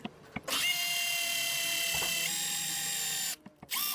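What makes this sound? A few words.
drill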